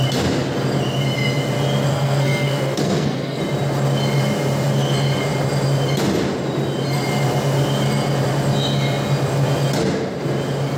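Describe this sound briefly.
Power forging hammer striking red-hot steel in the die.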